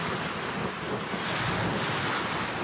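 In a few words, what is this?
lake waves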